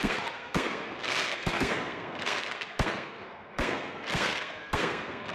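Fireworks going off in quick succession: about ten sharp bangs, roughly two a second, each trailing off in a hiss.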